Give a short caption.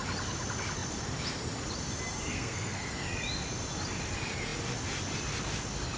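Mountain river rushing over rocks in a steady wash, with small birds calling over it.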